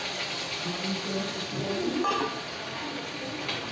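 Water poured into a hot kadhai of frying masala and potatoes, sizzling, then a slotted metal spoon stirring the gravy and clinking sharply against the pan about two seconds in.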